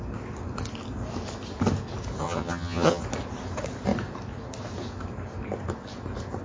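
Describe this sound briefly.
Shetland sheepdog gnawing a cow horn chew.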